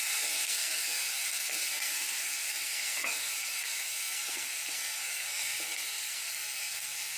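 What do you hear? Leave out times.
Sliced ivy gourd and onion sizzling in coconut oil in a metal kadai, stirred with a wooden spatula.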